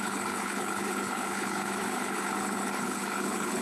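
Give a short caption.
Refrigerant recovery machine running with a steady hum as it holds the system at a slight vacuum.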